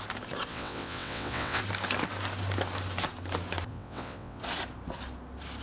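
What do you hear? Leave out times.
Newspaper and paper towel crinkling and rustling in irregular bursts as they are unwrapped by hand.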